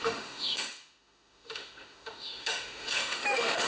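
Craftsman 158cc lawn mower being pull-started: scattered clicks, then a dense clatter of rattling clicks from about three seconds in as the recoil starter is yanked. The engine does not catch.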